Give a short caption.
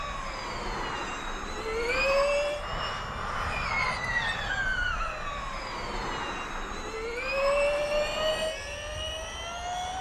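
The Porsche 99X Electric Formula E car's electric drivetrain whines, the pitch rising as it accelerates and falling as it slows, over tyre and wind rush.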